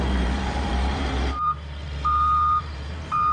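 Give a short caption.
Caterpillar 120 motor grader's diesel engine running steadily as the grader works gravel aggregate with its blade.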